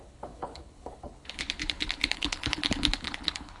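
A paint marker being shaken, its mixing ball rattling in a fast run of sharp clicks, about a dozen a second, for roughly two seconds from about one and a half seconds in.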